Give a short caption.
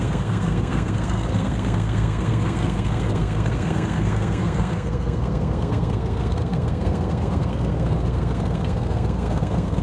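Offshore powerboats' big twin engines rumbling at low speed through a harbour: an Apache 41, a Donzi 43zr and a Cigarette 42x go by one after another.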